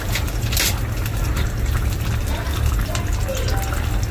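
Masala-coated tongue fish (sole) fillets frying in hot oil in a pan over a wood fire: steady sizzling with scattered crackles and pops, one sharp pop about half a second in, over a low steady rumble.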